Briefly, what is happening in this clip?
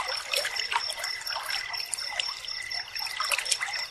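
River water trickling and babbling over stones, with a steady, fast-pulsing high trill of night insects running over it.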